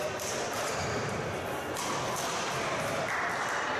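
Badminton rally: sharp hits of rackets on the shuttlecock and footfalls on the court, spaced about half a second to a second apart, over a murmur of voices in a large hall.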